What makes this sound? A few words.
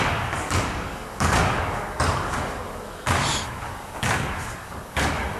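thud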